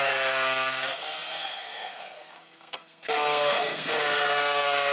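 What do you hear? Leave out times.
Makita jigsaw cutting wood, its motor whine dipping in pitch under load and recovering again and again.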